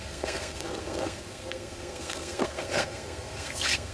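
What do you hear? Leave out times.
Comic books being flipped through by hand in a bin: scattered soft knocks and rustles as the albums tip against each other.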